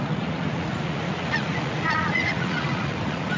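Calls of a flock of geese in flight: a cluster of honks about midway, and a few more near the end, over a low steady outdoor ambience.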